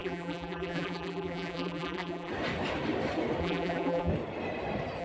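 Indian Railways freight train of BOXN open wagons rolling past close by: a steady rumble of steel wheels on rail with clickety-clack over the rail joints, a little louder in the middle. A locomotive's bogies roll past near the end.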